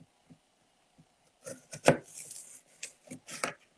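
Knife cutting apple on a cutting board: a quick run of short knocks starting about one and a half seconds in and stopping near the end, the loudest one early in the run.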